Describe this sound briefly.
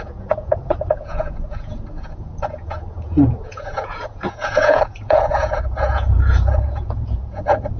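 A person chewing food close to the microphone: irregular small mouth clicks and crunches.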